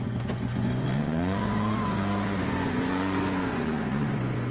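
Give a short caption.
Snowmobile engine under load, revving up and easing off several times as it drives across a snow-packed stream crossing and up the bank.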